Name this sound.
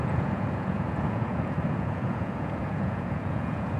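ship engine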